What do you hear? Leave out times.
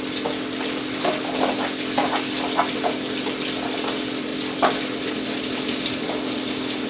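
Breaded catfish frying in a pot of hot oil: a steady sizzle with scattered pops and crackles, a few sharper ones early on, over a steady low hum.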